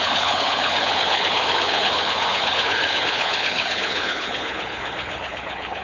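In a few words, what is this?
truck engine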